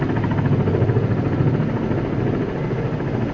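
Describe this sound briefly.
Kamov Ka-32A11BC coaxial-rotor helicopter running close by: a steady, rapid beat of rotor blades over the whine of its twin turboshaft engines.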